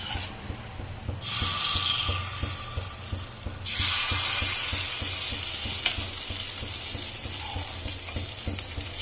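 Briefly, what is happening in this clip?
Semolina appe batter sizzling in hot oil as it is spooned into the cavities of an appe pan. A few light clicks of the spoon come first.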